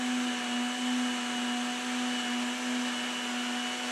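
Countertop blender motor running at a steady high speed, pureeing carrot soup in a glass jar.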